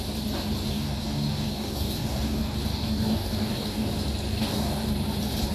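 Small narrow-gauge mine locomotive running slowly along its track: a steady low hum over a rumble.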